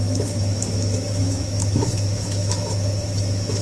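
Spatula stirring and scraping wet coriander-leaf paste in a non-stick pan on low heat: soft squishing with scattered light scrapes as the paste's water cooks off. A steady low hum sits underneath.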